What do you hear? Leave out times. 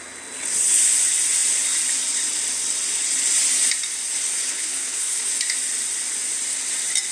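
Soaked chana dal sizzling as it is tipped into hot oil and fried masala in a kadhai.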